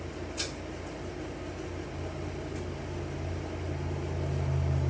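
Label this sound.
rumble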